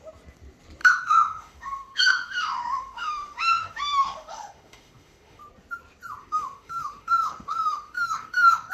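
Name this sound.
puppy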